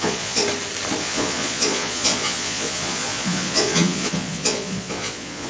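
Sliced onions and whole spices sizzling in hot oil in a metal kadai, stirred with a metal spatula that scrapes and knocks against the pan several times over the steady sizzle.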